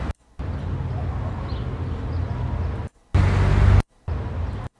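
Recorded city-street ambience, meant as a construction-site background, dominated by steady traffic rumble. Its playback stops dead and restarts about four times, with one louder stretch past the middle.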